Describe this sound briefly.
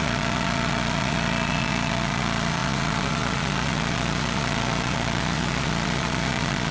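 Forklift engine idling steadily, its pitch holding even with no revving.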